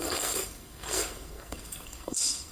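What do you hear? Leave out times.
Eating spicy chicken curry with flatbread by hand: quiet chewing with a few wet bites and mouth smacks.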